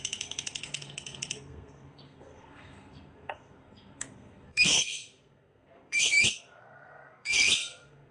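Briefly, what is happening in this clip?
Fischer's lovebird giving a long 'ngekek' chatter.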